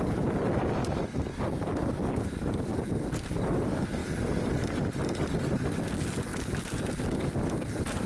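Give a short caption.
YT Capra enduro mountain bike riding a dirt trail: steady tyre and trail noise with a scatter of small clicks and rattles from the bike over bumps, and wind buffeting the camera microphone.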